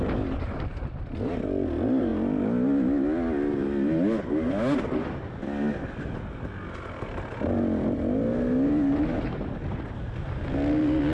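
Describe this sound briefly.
Racing motorcycle engine revving hard in repeated bursts, its pitch climbing and dropping over and over as the throttle opens and closes, with short dips between bursts, over a continuous rushing noise.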